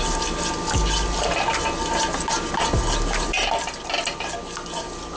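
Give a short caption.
Silicone spatula stirring thick wing sauce with melting butter in a stainless steel saucepan, with soft scrapes and small clicks against the pot.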